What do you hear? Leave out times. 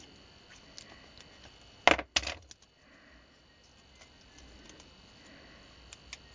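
Hands handling a stripped vacuum-cleaner motor armature with paper slot insulators: light clicks and rustles.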